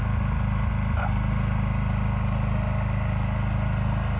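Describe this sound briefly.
John Deere garden tractor engine running steadily while the tractor pushes snow with its front blade.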